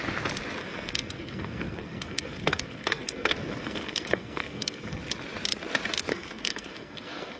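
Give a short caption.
Mountain bike rolling along a dirt trail: a steady rush of tyre and ground noise with frequent sharp clicks and rattles as it goes over rough ground.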